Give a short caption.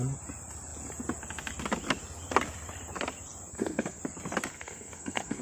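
Insects trilling in one steady high-pitched tone, with irregular light clicks and rustles over it.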